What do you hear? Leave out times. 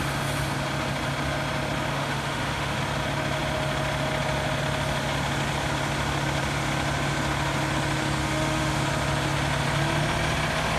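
Fire truck's diesel engine idling steadily.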